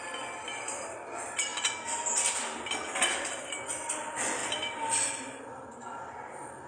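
Metal gym weights clinking and clanking: several sharp metallic strikes with ringing, the loudest about one and a half seconds in.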